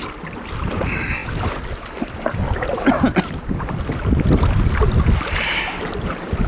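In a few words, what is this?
kayak paddling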